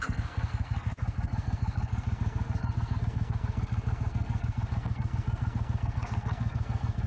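Motorcycle engine running with a rapid, even exhaust beat, growing louder as it revs up near the end.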